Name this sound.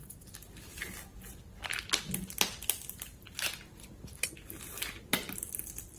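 plastic bag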